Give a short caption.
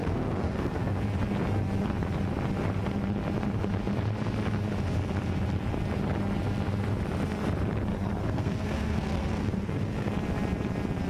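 DJI Phantom 2 quadcopter's motors and propellers running steadily in flight, a continuous hum picked up by the camera riding on the drone.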